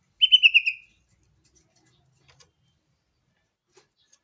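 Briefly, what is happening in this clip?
Cucak ijo (green leafbird) singing two short, loud bursts of rapid notes that fall in pitch.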